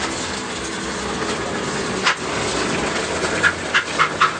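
Electric sugarcane mill (trapiche) running and crushing cane between its rollers with a steady mechanical rumble. There is one sharp crack about halfway through and a quick run of sharp cracks near the end as the stalks are crushed.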